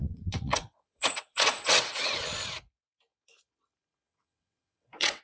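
Milwaukee 18V cordless 1/4-inch hex impact driver hammering briefly as it spins out an intake-manifold bolt. This is followed by a few sharp metallic clicks and a second short rattling burst, with one more click near the end.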